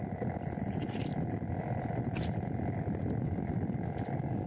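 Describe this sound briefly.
A boat's engine running steadily, with a few faint clicks now and then.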